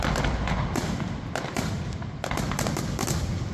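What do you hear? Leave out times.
An aerial fireworks display going off in a dense, continuous barrage: shell bursts bang in rapid succession over a low rumble.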